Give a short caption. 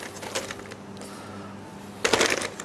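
Handling noise from frozen raspberries and their container: a few brief rattling, crinkling bursts.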